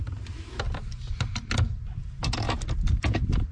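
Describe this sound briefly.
Irregular clicks, clinks and knocks of tools and metal parts being handled, over a low steady rumble.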